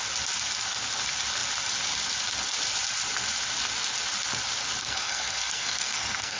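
Fried eggs with vegetables sizzling in a frying pan: a steady hiss with scattered small crackles. The sound cuts off abruptly near the end.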